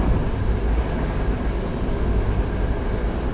Soundscapes > Indoors
Train by night pt1 & pt2
Recorded on board the night Intercity train that was taking us from Milano Centrale station to Messina. Passengers are asleep in their bunks, the sounds of the train can be heard during a night-time journey. Recorded date: 15/06/2025 at 03:39 - 05:46 with: Zoom H1n with windscreen. Processing: no processing
freesound20, field-recording, night, indoor, ambience, train